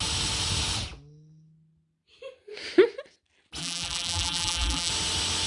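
Dyson V10 Animal cordless stick vacuum's motor switched on twice with the trigger, a short run of about a second and then a run of nearly three seconds. Each time the trigger is let go the motor cuts out and a brief low hum follows as it spins down, the funny little noise this vacuum makes on release. A short sharp sound comes between the two runs.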